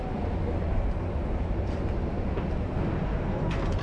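Steady roar of a busy restaurant kitchen line with a wood-fired hearth, with sharp clanks of cast iron skillets and metal utensils near the start, about two seconds in, and near the end.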